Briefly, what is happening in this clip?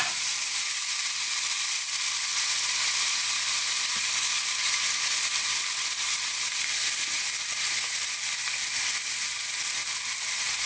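Brook trout fillets sizzling in hot fat in a cast-iron skillet: a steady frying hiss.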